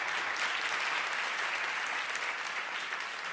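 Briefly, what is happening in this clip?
Audience applauding.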